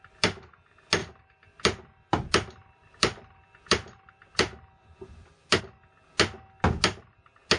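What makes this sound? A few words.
hammer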